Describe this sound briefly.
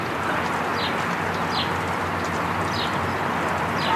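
Distant jet noise from a taxiing Cessna Citation Bravo's two turbofans.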